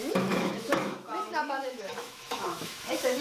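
Chopped onion sizzling as it fries in vegetable oil in a stainless steel pot, stirred with a wooden spoon.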